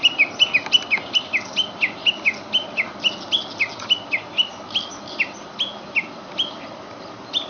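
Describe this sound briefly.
Japanese bush warbler (uguisu) calling: one long whistle that slides slightly down in pitch.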